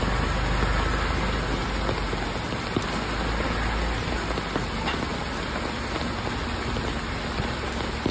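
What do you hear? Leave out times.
Steady rain falling on wet ground, with a car's engine running low underneath. A few sharp taps of dripping water break in now and then.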